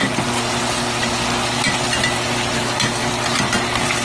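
Pork chops and onions in soy-lemon sauce sizzling in a frying pan, with a utensil knocking and scraping against the pan a few times as they are turned. The sharpest knocks come about two and three seconds in.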